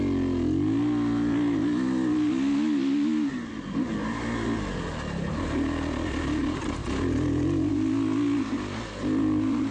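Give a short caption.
Off-road racing dirt bike engines revving hard, the pitch climbing and falling again and again as the throttle opens and closes.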